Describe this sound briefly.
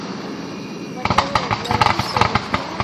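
Aerial fireworks going off.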